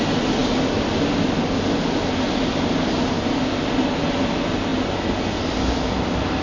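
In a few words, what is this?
train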